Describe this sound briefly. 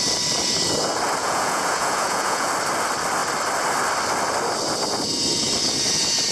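Zip-line pulley running along a steel cable.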